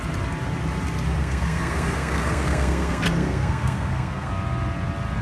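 A car passing close by: its sound swells to a peak about two and a half seconds in and fades, over a steady low traffic rumble, with one sharp click just after the peak.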